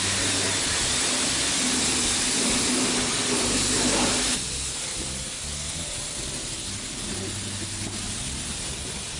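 Self-serve car wash pressure-washer wand spraying a car's wheel and tire: a loud, steady hiss. About four seconds in it drops suddenly to a softer hiss.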